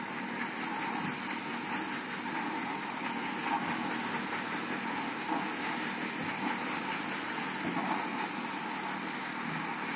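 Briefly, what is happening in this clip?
Paddle steamer Kingswear Castle under way: its steam engine and paddle wheels churning the water, a steady mechanical running noise with no break.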